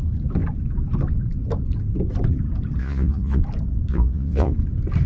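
Small waves slapping and lapping against the hull of a small boat, a few irregular splashy slaps a second over a steady low rumble of wind on the microphone.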